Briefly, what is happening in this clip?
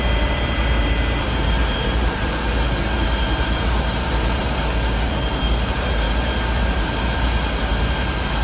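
Fire engine running, with a steady loud drone of engine and pump while its hoses are connected and supplying water.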